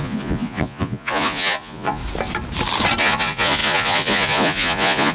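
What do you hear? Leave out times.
Hand saw cutting through frozen fish on a wooden block: repeated rasping back-and-forth strokes.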